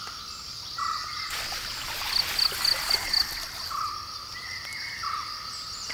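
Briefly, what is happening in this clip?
Forest waterhole ambience.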